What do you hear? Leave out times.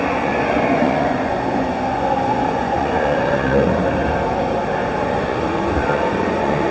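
Steady, loud rushing and rumbling echoing through the dark ride tunnel of a boat water ride.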